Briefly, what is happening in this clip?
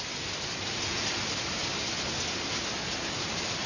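Quartz sand sorting line running.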